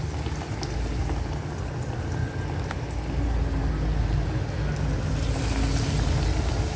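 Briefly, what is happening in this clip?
Batter-coated brinjal slices sizzling and bubbling in hot oil as they deep-fry, over a low rumble, with a few light clicks.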